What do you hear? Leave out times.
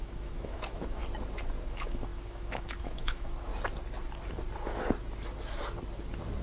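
A person chewing and biting mouthfuls of rice and braised food, with many irregular short clicks from the mouth. A steady hum runs underneath.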